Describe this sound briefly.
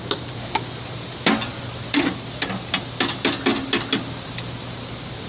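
Scattered sharp clicks and knocks of small dishes and gear being handled.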